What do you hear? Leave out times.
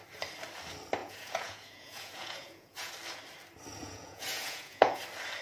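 Grated raw papaya and sugar being mixed by hand in a plastic bowl: faint, irregular wet rustling and gritty crunching, with small knocks against the bowl.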